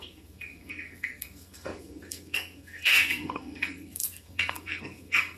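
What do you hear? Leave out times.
Pomegranate seeds being picked out by hand and dropping into a plastic bowl: faint, scattered clicks and light taps.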